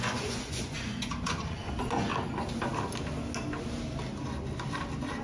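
A few scattered light clicks and taps of a screwdriver working at the screws inside the open metal case of an electric rim door lock, over a faint steady hum.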